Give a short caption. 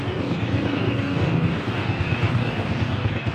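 Racal 150 motorcycle engine running at a steady idle.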